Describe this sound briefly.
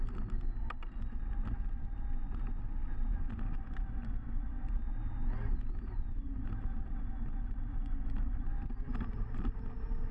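Radio-controlled car driving with its motor whine rising and falling with the throttle, over the rattle and rumble of the chassis bouncing across gravel and grass.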